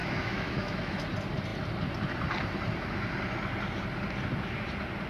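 Diesel-hauled train of hopper wagons moving away along the track: a steady low rumble of the locomotive and the wheels on the rails.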